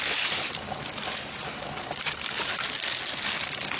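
Crinkling of a bag of dry cat food being handled, then scattered small sharp clicks and crackles.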